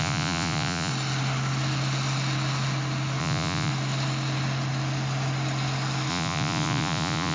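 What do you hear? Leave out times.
Case IH 1660 Axial-Flow combine, its six-cylinder turbo diesel held at steady governed speed, running while harvesting soybeans with a 20 ft 1020 header: an even machine drone with a strong low hum.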